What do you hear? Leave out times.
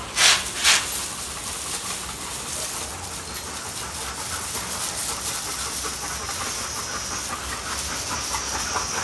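A large brindle mastiff-type dog panting steadily with its tongue out in the summer heat.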